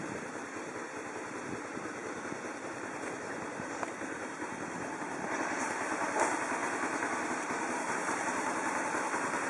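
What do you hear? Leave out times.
Honda Super Cub 90's small air-cooled four-stroke single-cylinder engine idling steadily in neutral.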